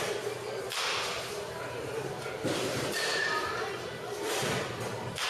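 About five sharp smacks a second or two apart, batting-cage sounds of baseballs being hit and striking the netting, with a murmur of voices behind.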